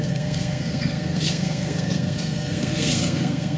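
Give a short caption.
Flat brush stroking and dabbing acrylic paint onto paper: several soft brushing strokes.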